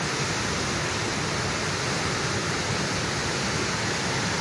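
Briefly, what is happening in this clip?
Ocean surf breaking and washing up a beach, a steady wash of whitewater that never lets up.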